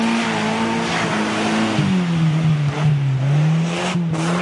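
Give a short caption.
Off-road vehicles' engines revving up and down over and over as they drive through deep mud.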